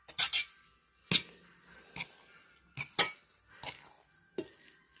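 A utensil knocking and scraping against a bowl as cheese is mixed into mashed potatoes: about eight sharp, irregular clinks a half second to a second apart.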